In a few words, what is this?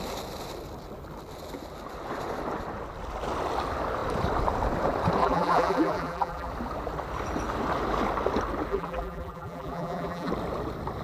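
waves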